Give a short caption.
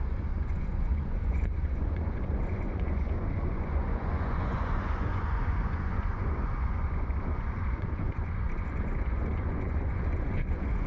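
Steady wind and road rumble from a bicycle riding along a street, picked up by a bike-mounted microphone in a furry windshield, with motor traffic swelling and fading a few times as vehicles pass.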